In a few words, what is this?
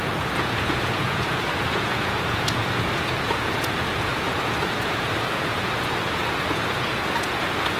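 rain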